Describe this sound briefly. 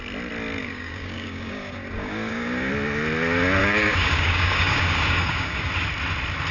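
Trail dirt bike's engine under way, its note rising several times as the throttle opens.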